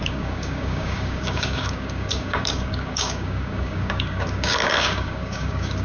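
Metal clicks and clinks from a tool and a Brembo front brake caliper being worked loose from the brake disc of a BMW R 1200 RS motorcycle, followed about four and a half seconds in by a louder, short scraping rattle as the caliper comes off.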